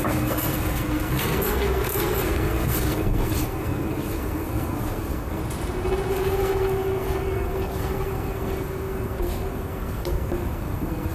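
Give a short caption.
Dark ambient drone: a steady low rumble under a sustained hum that shifts between two pitches.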